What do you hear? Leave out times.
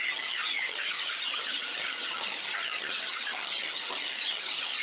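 A large flock of chickens clucking and chirping without a break, many calls overlapping into a steady chatter.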